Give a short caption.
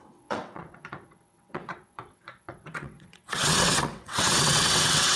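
Power drill driving screws into a TV stand's base. Several clicks and knocks of handling come first.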